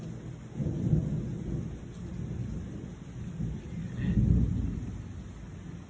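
Rolling thunder over steady rain. The rumble swells about a second in, swells again more loudly around four and a half seconds, then fades away.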